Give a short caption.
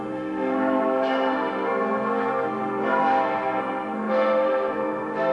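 Church bells ringing: several bells of different pitch struck one after another in quick succession, each ringing on so that their tones overlap.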